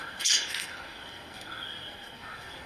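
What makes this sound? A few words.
woodpecker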